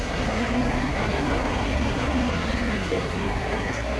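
Hong Kong double-decker tram heard from on board, moving slowly along the track: a steady low rumble with a held hum from the running gear and motor.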